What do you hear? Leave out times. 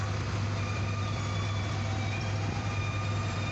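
BharatBenz BS6 bus's diesel engine running steadily at cruising speed, a constant low drone, heard from inside the cabin together with tyre and road noise.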